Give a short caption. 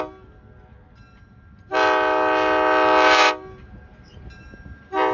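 EMD E8A diesel locomotive's multi-note air horn blowing the long, long, short, long grade-crossing signal as the train approaches a crossing.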